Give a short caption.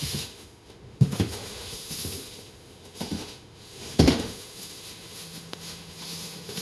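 Cardboard box being opened and a boxed mid-tower PC case slid out, with scraping and a few sharp knocks.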